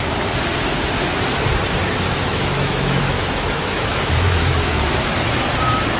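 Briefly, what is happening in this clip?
Steady, even rushing of a muddy flash-flood torrent, a constant wash of water noise with no let-up.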